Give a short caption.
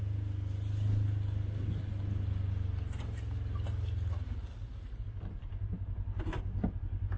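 Vehicle engine running steadily with a low drone while driving.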